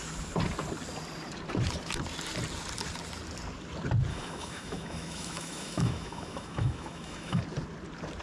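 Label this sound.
boat hull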